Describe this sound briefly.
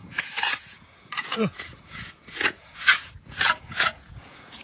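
Mason's hammer striking building stone in a quick, uneven run of about a dozen sharp knocks.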